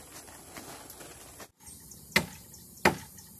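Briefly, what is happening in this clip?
Steady chopping strikes of a blade into bamboo.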